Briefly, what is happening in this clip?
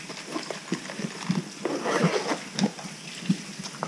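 Unboxing handling noise: a cardboard box and its paper packaging rustling and crinkling, with small clicks and knocks as the box is opened and a hard sunglasses case is taken out and handled on a table.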